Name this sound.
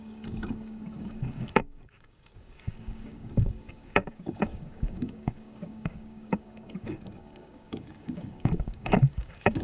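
boat engine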